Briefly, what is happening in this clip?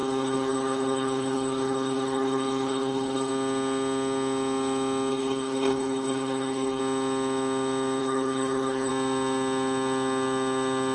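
Skywalker X-8 flying wing's motor and pusher propeller, heard from the onboard camera, droning at one steady pitch in level cruise, with a thin high whine above it.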